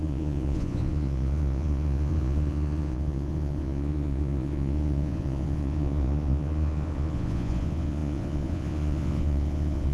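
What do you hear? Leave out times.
Truck engine running steadily while driving, heard inside the cab with road noise; a low, even drone.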